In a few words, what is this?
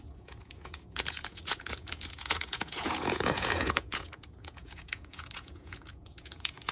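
card pack wrapper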